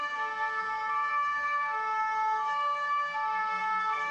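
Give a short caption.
Swiss ambulance's two-tone siren sounding continuously, switching back and forth between a lower and a higher note at a steady pace.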